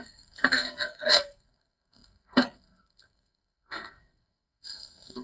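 Metal spatula scraping and tapping on a cast iron grill surface as hash browns are slid into place: a few short scrapes and clinks, then a longer scrape near the end.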